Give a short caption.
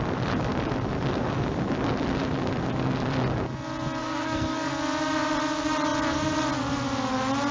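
ZLL SG906 Max 2 quadcopter's propellers and motors running in flight, with heavy wind buffeting on the microphone.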